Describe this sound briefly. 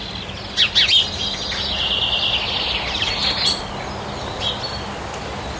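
Birds singing and chirping: a run of short whistled calls and sharp chirps.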